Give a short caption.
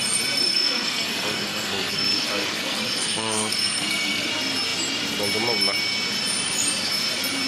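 Indistinct voices of people talking in the background, a few short bits of speech rising out of a steady noisy hum that carries several faint, steady high tones.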